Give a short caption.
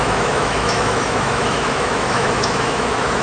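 Honeybees buzzing around their hives as a faint, steady drone.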